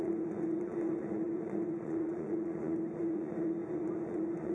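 Steady cabin hum of an Airbus A320 moving slowly on the ground with its engines at idle. One tone pulses about two to three times a second over a steady rush of air.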